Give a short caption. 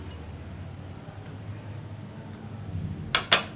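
A marinated chicken breast goes into a plastic tub of seasoned flour for coating.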